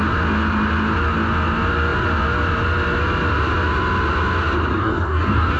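Dirt Super Late Model race car's V8 engine running steadily at racing speed, heard from inside the cockpit as a loud, constant drone.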